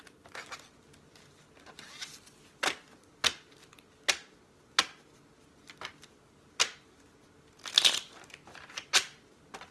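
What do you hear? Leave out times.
A miniature tarot deck being shuffled by hand: irregular sharp card snaps and taps.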